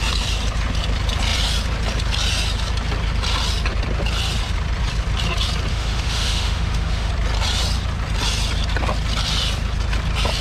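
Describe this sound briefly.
Ferguson TEF20's 2.1-litre four-cylinder diesel engine running steadily under load as it pulls a plough.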